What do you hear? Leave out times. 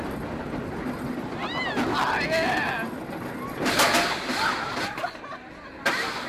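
Riders shouting and cheering over wind rushing past the microphone on an inverted roller coaster.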